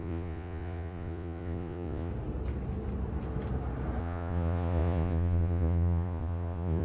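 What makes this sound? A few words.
traffic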